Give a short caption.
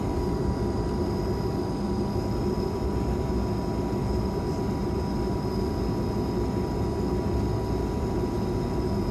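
Cabin noise of an Airbus A220-300 taxiing: a steady low rumble from the engines at idle, with a few faint steady high tones above it.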